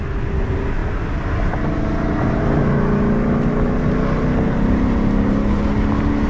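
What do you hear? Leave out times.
2012 Hyundai Genesis R-Spec's E85-tuned 5.0-litre V8 heard from inside the cabin at highway speed.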